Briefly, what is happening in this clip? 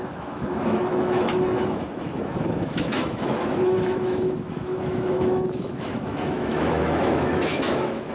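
Streetcar running along the rails: continuous wheel-on-rail noise and clatter, with a steady hum that drops in and out.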